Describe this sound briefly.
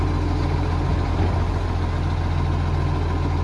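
Iveco side-loader rubbish truck's diesel engine running, rising and falling in pitch as it pulls away.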